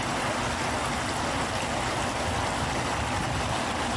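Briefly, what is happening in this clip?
Shallow stream flowing over stones: a steady rushing of water.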